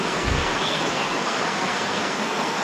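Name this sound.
outdoor ambience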